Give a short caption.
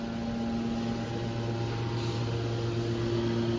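Hydraulic power unit of a scrap metal press baler running: electric motor and hydraulic pump giving a steady machine hum with a low drone.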